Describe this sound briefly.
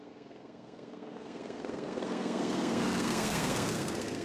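Propeller aircraft with a radial piston engine, running steadily.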